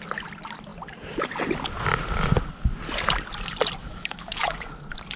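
Shallow water splashing in irregular spurts as a landing net is scooped through it under a hooked rainbow trout.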